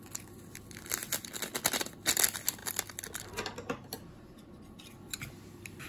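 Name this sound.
soup sachet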